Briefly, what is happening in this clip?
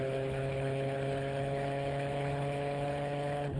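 Race car engine at high revs, heard onboard, climbing steadily in pitch through long pulls with sudden drops at gear changes.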